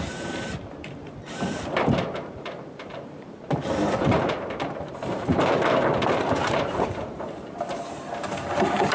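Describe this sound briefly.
Cordless drill whirring in several short bursts as screws are driven out of the wooden shelter frame, with scattered knocks and clatter of boards.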